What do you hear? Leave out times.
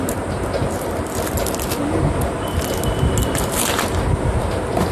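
Small cardboard drink cartons being picked up and set down by hand: light taps and scrapes.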